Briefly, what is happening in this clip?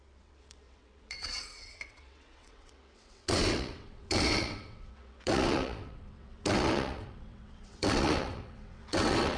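Hammer blows on a metal pipe driving a tapered roller bearing down onto a motorcycle steering stem.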